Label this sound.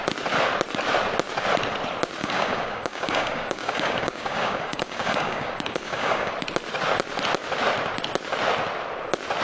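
firework battery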